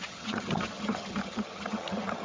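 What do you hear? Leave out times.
Footsteps through dry grass and undergrowth.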